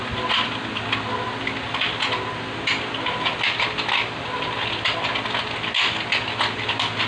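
Plastic 3x3 Rubik's cube layers being twisted by hand: a dozen or so irregular sharp clicks and clacks, the loudest about five and a half seconds in.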